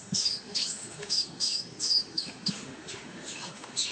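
Baby macaque giving a rapid series of short, high-pitched squealing cries, several a second: distress calls while an adult macaque holds it down on the ground.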